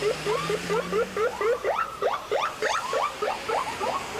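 Emergency vehicle siren on a fast yelp: a quick run of rising whoops, about four a second.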